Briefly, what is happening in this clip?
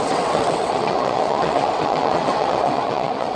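An EMD WDG-4 diesel locomotive passes at speed.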